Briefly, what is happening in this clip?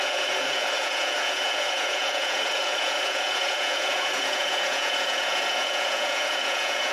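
Indexable end mill with APMT 1003 carbide inserts cutting a metal block on a CNC milling machine: a steady, loud mix of spindle whine and cutting noise.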